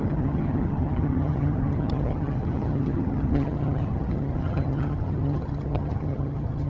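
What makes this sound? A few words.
engine rumble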